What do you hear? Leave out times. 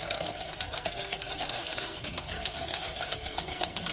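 Wire hand whisk beating cake batter in a stainless steel bowl: a rapid, steady clatter of the wires against the metal bowl.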